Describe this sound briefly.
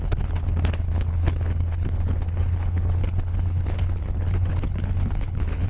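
A car driving, heard on board: a steady low engine drone with wind buffeting the microphone.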